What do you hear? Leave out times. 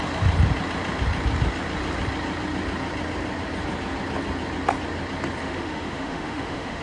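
Street traffic ambience: a motor vehicle engine running steadily nearby.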